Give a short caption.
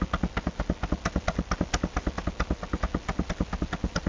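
Rapid, even clicking of a computer mouse scrolling a document.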